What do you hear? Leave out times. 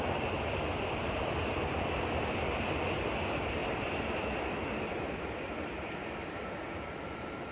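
JR Freight EF65 electric locomotive passing.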